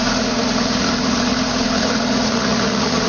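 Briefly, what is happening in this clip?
Renault Mégane IV RS's 1.8-litre turbo four-cylinder cold-starting on its stock exhaust: a brief crank.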